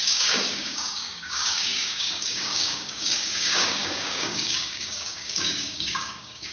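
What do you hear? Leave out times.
Piglet eating from a pan of feed, with irregular wet slurping and splashing in uneven bursts.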